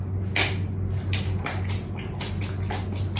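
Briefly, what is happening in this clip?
Soaked cotton sweatshirt squeezed and rubbed by hand, with a steady run of small wet clicks and drips.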